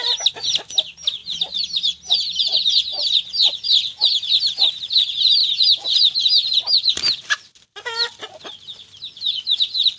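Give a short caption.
Chicks peeping in a rapid, continuous high chirping.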